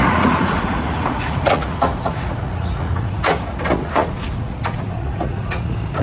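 A food truck's rear box door being unlatched and swung open: several sharp metal clacks from its stainless steel latch handles, the loudest about halfway through, over a low steady hum.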